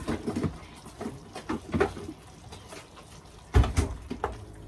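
Kitchen clatter of cookware and utensils while cooking: irregular light knocks and clicks, with one louder knock a little before the end. A faint steady hum comes in near the end.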